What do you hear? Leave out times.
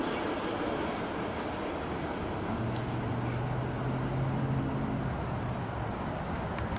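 PCC streetcar running on street track amid city traffic.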